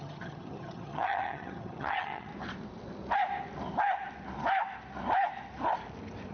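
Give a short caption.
Jack Russell terrier barking at a remote-controlled toy car: about a dozen short, sharp single barks at irregular intervals, excited play-barking at the moving toy.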